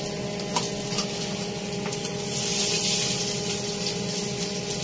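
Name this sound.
frying oil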